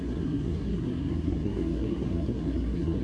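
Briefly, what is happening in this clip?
Steady low droning hum of background machinery, unchanging throughout.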